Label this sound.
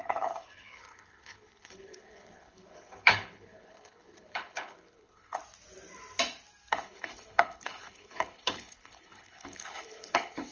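frying garlic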